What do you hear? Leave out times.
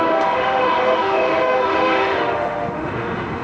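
Freight train of covered hopper cars rolling past, wheels clicking over the rail joints with a steady rumble.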